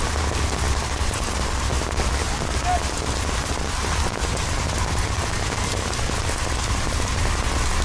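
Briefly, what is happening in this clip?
Rain pattering on an umbrella overhead: a steady dense patter with scattered louder single drops tapping on the canopy, over a low rumble.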